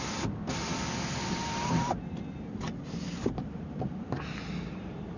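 2011 Mazda CX-7 power sliding sunroof motor running with a steady whine as the glass panel slides, stopping with a click about two seconds in. A few sharp clicks and knocks follow.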